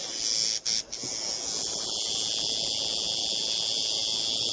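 Electric tattoo machine buzzing steadily as the needle works into skin. It cuts out twice briefly about a second in.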